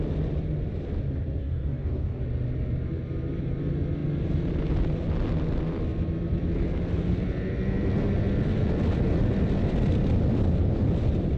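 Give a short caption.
Snowmobile engine running under way, heard from on board, loud and continuous, its pitch rising and falling with the throttle.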